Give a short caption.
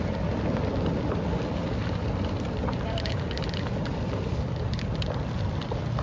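Irregular crunching and crackling of gravel over a steady low rumble of wind and movement on the microphone.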